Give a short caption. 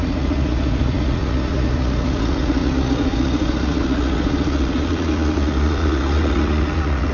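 Scania R truck's diesel engine idling steadily, a continuous low hum.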